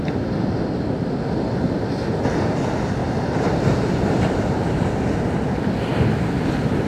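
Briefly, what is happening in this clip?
Ocean surf breaking on a beach.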